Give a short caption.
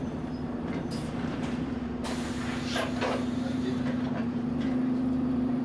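Interior of an ADL Trident 2 double-decker bus with an Enviro 400 body on the move.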